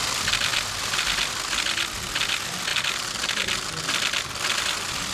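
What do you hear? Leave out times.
Many press cameras' shutters clicking in rapid overlapping bursts, over a low murmur of voices.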